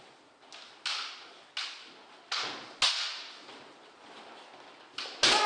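Bamboo kendo shinai clacking and striking in sparring, about six sharp cracks spread through the first five seconds. Near the end comes the loudest strike, followed at once by a player's loud shout.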